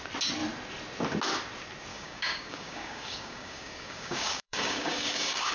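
Metal hand truck knocking and scraping against a sheet-metal appliance cabinet as it is fitted in place: a few sharp clanks, the loudest about one and a half seconds in, then rubbing and scraping toward the end.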